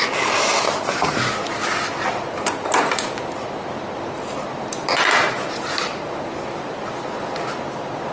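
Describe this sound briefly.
Paper pages and a cardboard journal cover being handled while yarn is pulled through the stitched spine and tied off: faint rustles and small knocks.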